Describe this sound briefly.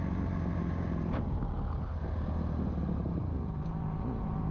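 Honda CRF150R dirt bike's single-cylinder four-stroke engine running under way, heard from on the bike.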